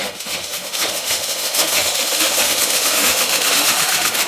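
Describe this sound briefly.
Sewing machine stitching.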